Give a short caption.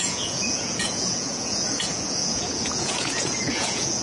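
Steady high-pitched insect chorus, a continuous drone.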